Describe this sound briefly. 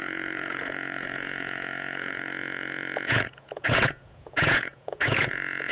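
Onboard a twin-motor electric model plane.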